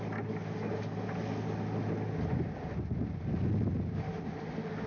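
Sounds aboard a boat underway at sea: a steady low engine hum over wind and water noise. About two and a half seconds in it changes to gusty wind buffeting the microphone.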